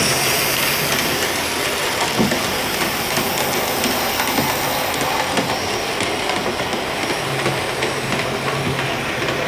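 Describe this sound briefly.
Märklin BR 74 HO-scale model steam locomotive running laps of an oval of track: a steady whir and rattle of its electric motor and wheels on the rails, swelling and fading as it goes round.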